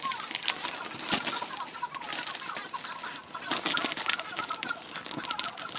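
Plastic vacuum-bag film crinkling and crackling under a hand pressed along the sealant-tape seal of a carbon fibre layup, over a steady hiss with faint wavering squeaks.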